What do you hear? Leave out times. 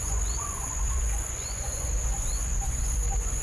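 Steady high-pitched insect drone, typical of crickets.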